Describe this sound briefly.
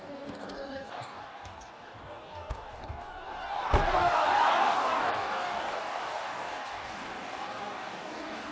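Basketball arena game sound: crowd noise swells and fades several times over a ball bouncing on the hardwood court.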